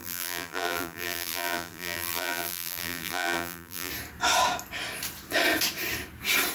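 A man breathing hard through exertion, short forceful breaths about one a second, out of breath from floor core exercises.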